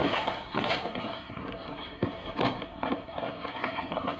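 Cardboard box being opened by hand: rustling of cardboard and packing with several sharp snaps and knocks, the loudest about two and a half seconds in.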